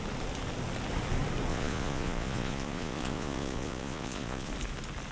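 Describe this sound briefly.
Steady rain falling.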